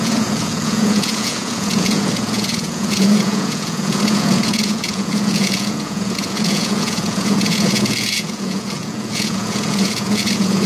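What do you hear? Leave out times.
Milling machine running with its toothed disc cutter taking a cut along the side of a metal T-nut: a steady machine hum under continuous cutting chatter.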